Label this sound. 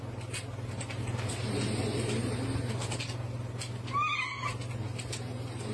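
cat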